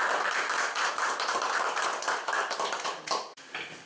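A small group of people clapping, a dense run of quick claps that dies away about three and a half seconds in.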